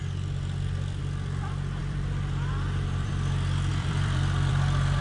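Low, steady hum of an engine running, made of several steady low tones and slowly getting louder.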